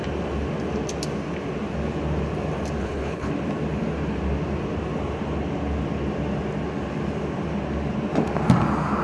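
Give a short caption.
A steady low mechanical hum fills the booth.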